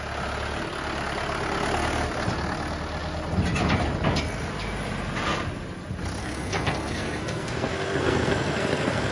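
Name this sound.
tractor engine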